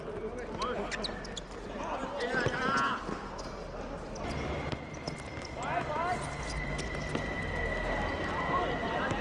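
A football being kicked and bouncing on a hard court surface, sharp thuds at irregular intervals, amid players' shouts.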